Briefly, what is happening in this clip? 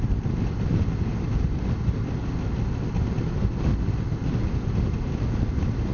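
Steady wind and road rumble on the microphone of a touring motorcycle at road speed, with the bike's engine running under it.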